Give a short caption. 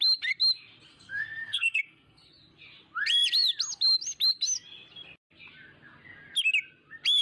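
Oriental magpie-robin (kacer) singing loudly in bursts of quick, high, repeated and sliding notes, broken by short pauses.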